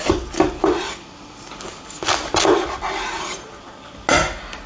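Chef's knife crunching through the crisp, crackled skin of a rotisserie-roasted porchetta: a run of sharp crackles in the first second, two more about two and a half seconds in. Near the end, a single sharp knock on the wooden cutting board.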